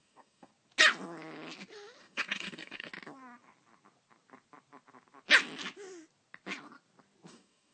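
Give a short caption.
Chihuahua growling in bursts.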